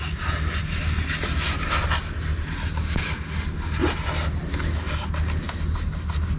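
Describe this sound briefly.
Hands handling and turning a National Panasonic transistor radio: fingers rubbing and scraping on its case, with scattered light knocks and clicks, a few of them sharper, over a steady low hum.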